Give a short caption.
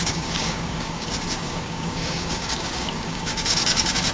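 Black felt-tip marker scratching across a large paper drawing pad in short strokes.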